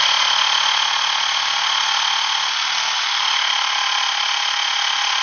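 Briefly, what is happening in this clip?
Xiaomi portable electric air inflator's compressor running steadily at full load, a loud even buzz with a steady high tone, its nozzle held shut by hand. It keeps running without cutting off because a hand cannot hold back enough air for the pressure to reach the 73 PSI set point.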